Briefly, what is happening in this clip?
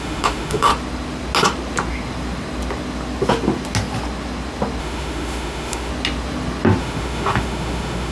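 Metal spoon stirring oat porridge in a ceramic bowl, clinking against the bowl in irregular sharp clicks, a few of them louder knocks.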